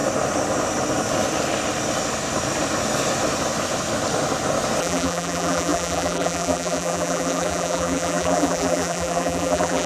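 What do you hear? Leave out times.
Steaks sizzling in bubbling fat on a ridged cast-iron grill pan over a gas flame: a loud, steady hiss.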